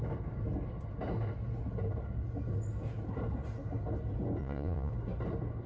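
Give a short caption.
Thunderbird limited express electric train running at speed, heard from inside the passenger cabin: a steady low rumble of wheels on rail with scattered faint clicks from the track.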